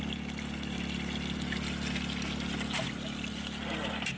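A steady low mechanical hum with a fainter hiss of running water over it, dropping in level near the end.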